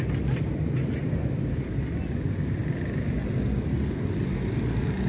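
Steady low rumble of road traffic passing, with a few faint clicks about a second in.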